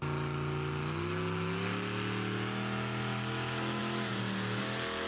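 Truck engine running hard at high revs, starting abruptly and holding steady, its pitch dipping briefly about four seconds in and then climbing again.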